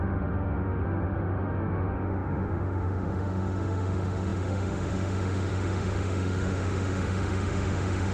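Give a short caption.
Boat engine running steadily at cruising speed, a constant low drone under a rushing hiss.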